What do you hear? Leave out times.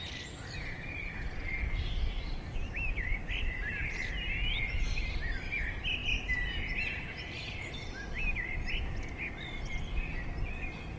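Garden birds singing and chirping together, many quick rising and falling whistled notes overlapping, over a steady low rumble.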